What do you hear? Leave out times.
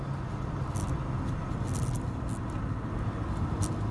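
A 1984 Mk2 Vauxhall Cavalier's 2.0 SEH four-cylinder engine, heard from inside the cabin, running steadily at cruising speed over loud road and tyre noise.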